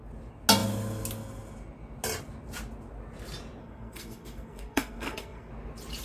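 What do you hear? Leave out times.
Raw chicken wing pieces put into an empty stainless steel wok.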